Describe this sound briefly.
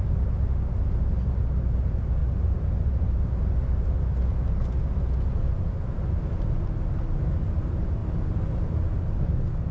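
Cab noise of a DAF lorry on the move: a steady low diesel engine drone with road and tyre noise.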